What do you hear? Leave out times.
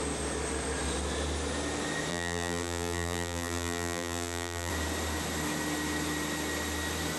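Class 158 diesel multiple unit pulling away from a station.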